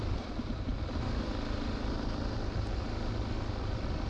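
Dirt bike engine running steadily while riding along, mixed with wind noise on the helmet-mounted microphone.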